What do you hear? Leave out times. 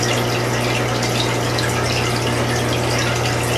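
Saltwater aquarium's water circulation: steady trickling and dripping water over a low, steady hum.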